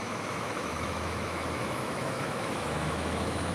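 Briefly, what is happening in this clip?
Steady outdoor road-traffic noise.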